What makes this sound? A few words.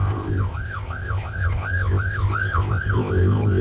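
siren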